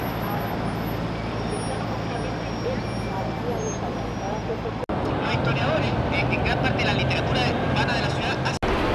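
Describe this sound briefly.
City street ambience with a city bus engine running close by and traffic passing.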